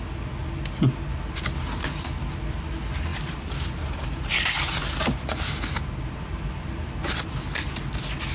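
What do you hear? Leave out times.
Thin postcard-paper art cards being handled and slid over one another, in short, scattered, faint rustles and scrapes, with a few light knocks along the way.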